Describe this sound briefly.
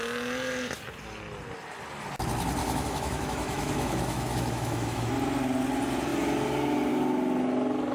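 Cars accelerating hard past the roadside one after another.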